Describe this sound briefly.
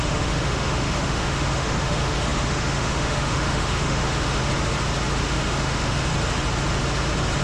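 Helicopter in flight: steady loud engine and rotor noise, a low hum under a dense hiss.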